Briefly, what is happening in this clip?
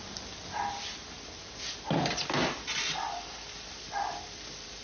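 Metal baking sheet of freshly baked meatballs clanking as it is slid off the oven rack and set down on a glass stovetop.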